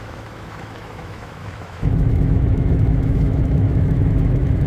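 Road and engine noise inside a pickup truck's cabin at highway speed on a wet road: a steady, loud low rumble with a steady hum. It cuts in suddenly about two seconds in, after a quieter, faint low hum.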